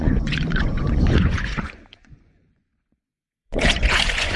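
Turbulent river water heard under the surface: a bubbling, rushing noise for about two seconds that cuts off abruptly, then a second burst of the same noise near the end.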